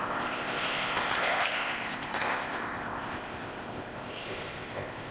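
Ice hockey rink during play: a steady hiss of skates on the ice, with a few sharp clacks of sticks and puck in the first half.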